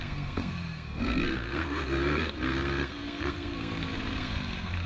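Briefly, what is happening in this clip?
Yamaha YFZ450 race quad's single-cylinder four-stroke engine under hard throttle, revving up and backing off over and over as it shifts and brakes.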